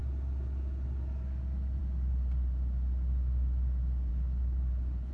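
Ford Ranger engine holding a high idle near 2,000 rpm with the HVAC load on, a steady low drone that gets a little louder about one and a half seconds in. The owner says it runs rougher with the HVAC on and suspects a failing idle air control valve.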